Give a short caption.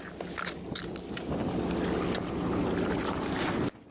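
Boat engine humming steadily under wind and handling noise, with scattered sharp knocks.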